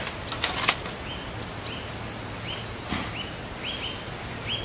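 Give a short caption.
Dry leaves rustling and gear being handled, in scattered sharp crackles and clicks, with songbirds chirping and trilling in the background.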